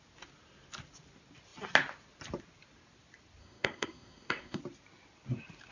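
Buttons on a Lightwave RF wall dimmer clicking as they are pressed, about ten short clicks at uneven intervals with light handling of the switch plate, while its dimming range is being adjusted.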